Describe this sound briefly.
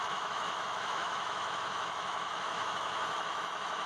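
A steady machine drone with a hiss and a faint low hum, running evenly without change.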